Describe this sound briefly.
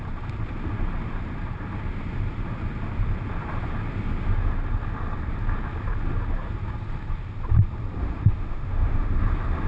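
A snowboard slides over groomed snow with a steady scraping hiss, under wind rumble on the camera's microphone.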